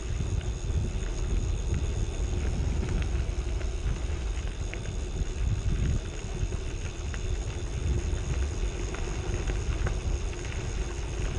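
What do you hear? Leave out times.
Bicycle riding on a gravel road: wind rushing over a handlebar-mounted camera's microphone, with tyres rumbling and crackling on the loose gravel.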